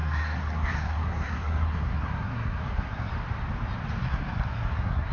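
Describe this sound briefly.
Steady low rumble of distant road traffic, with crows cawing.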